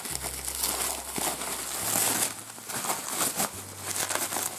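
Bubble wrap crinkling and rustling in uneven handfuls as it is unwound by hand from a package.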